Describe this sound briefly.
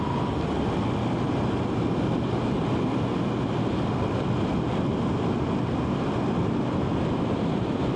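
Motorcycle engine running at a steady cruise, mixed with wind rushing over the microphone while riding.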